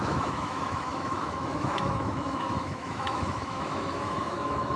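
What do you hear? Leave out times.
Sur-Ron X electric dirt bike's motor and drive whining, the whine gliding up and down in pitch as the bike speeds up and slows.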